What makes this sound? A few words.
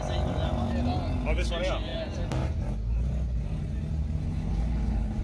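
car engine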